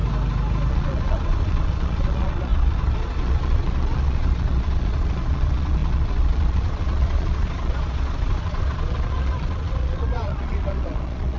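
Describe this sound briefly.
A vehicle engine idling in a steady low rumble, with indistinct voices of people talking over it.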